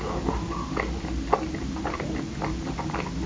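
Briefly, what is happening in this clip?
A person chewing and biting food close to the microphone, with many small irregular mouth clicks.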